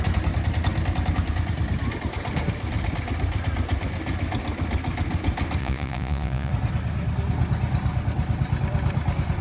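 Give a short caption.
Motorised wooden longboat's engine running under way, a steady low pulsing chug, with rushing water and wind over the top.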